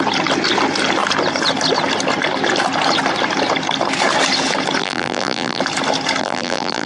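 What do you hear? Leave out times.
A litter of puppies lapping water from a bowl together: a dense, continuous patter of wet licks and slurps.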